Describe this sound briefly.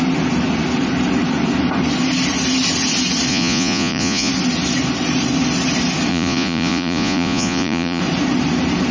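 Food frying in oil in a pan, a steady sizzle over a low hum.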